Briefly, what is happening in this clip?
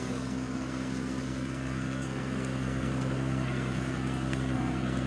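An engine running steadily at a constant speed, slowly getting louder.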